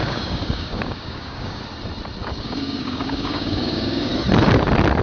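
Motorcycle riding through town traffic: wind rushing over the camera microphone over a faint low engine note. A louder gust of wind rush comes near the end.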